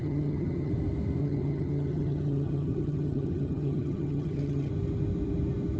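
Cabin noise of a Boeing 737-800 in flight on approach: a steady, loud rumble of airflow and its CFM56 engines, with a constant low hum over it.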